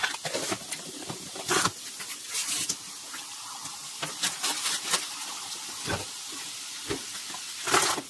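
Chicken kebab meat frying in a pan, a steady sizzle, with several clicks and knocks from containers being handled; a louder burst comes about seven and a half seconds in.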